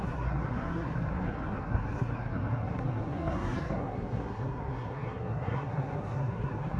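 Motorcycle engine running steadily while riding through city traffic, with road and wind noise and the rumble of other vehicles around it.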